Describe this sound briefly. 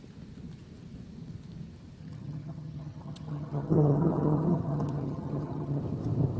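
Thunder from a nearby lightning strike.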